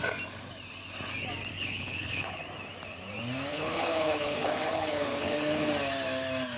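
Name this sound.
chainsaw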